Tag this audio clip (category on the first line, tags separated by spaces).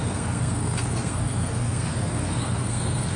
Sound effects > Animals
cricket outside traffic